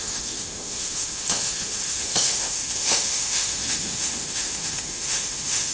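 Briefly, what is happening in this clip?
Fried rice sizzling in a wok while a metal spatula stirs and scrapes through it, with a few sharp clicks of the spatula against the wok.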